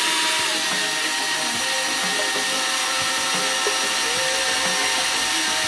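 Drill press running with a small twist bit cutting into a metal tube clamped in a vise: a steady motor whine and cutting noise, the tone dipping slightly about half a second in as the bit bites, then holding steady.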